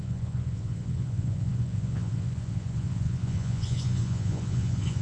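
A baby long-tailed macaque gives a few faint, short, high squeaks about three and a half seconds in and again near the end, over a steady low rumble and a thin high whine.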